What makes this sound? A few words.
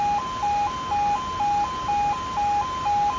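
level crossing alarm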